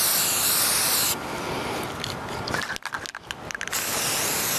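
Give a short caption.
Aerosol can of spray primer hissing in a steady spray.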